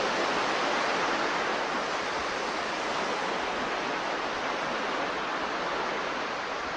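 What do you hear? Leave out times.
Steady rushing noise of wind and sea on a cruise ship's open deck.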